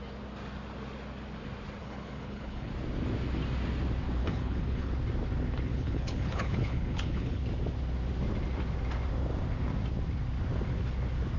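Wind buffeting the microphone over water rushing past a sailboat's hull, with a low steady hum underneath. It grows louder about two and a half seconds in, with a few sharp clicks around the middle.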